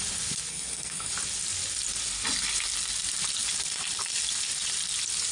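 Oil sizzling and crackling in a kadai (wok) as julienned carrots go in on top of frying chopped garlic and ginger. The sizzle grows louder about two and a half seconds in, with two sharp clicks, one about half a second in and one near four seconds.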